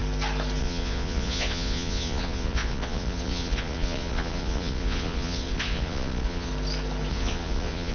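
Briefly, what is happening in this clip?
Chalk scratching and tapping on a blackboard as a heading is written, a few faint clicks scattered through, over a loud, steady electrical hum.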